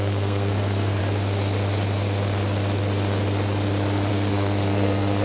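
Propeller aircraft's engines heard from inside the cabin in flight: a steady low drone with a constant hum and the rush of airflow.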